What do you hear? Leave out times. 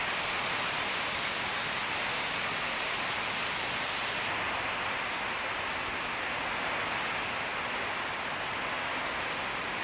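Heavy rain pouring down steadily, a dense, even hiss.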